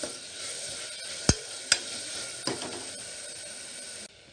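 Onions and green chilli–ginger–garlic spice paste sizzling in hot oil in a pressure cooker pot while a utensil stirs them, knocking sharply against the metal pot twice. The sizzling drops away abruptly near the end.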